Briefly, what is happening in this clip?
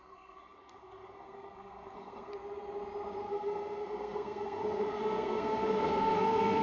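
Electric multiple unit (EMU) local train accelerating as it approaches.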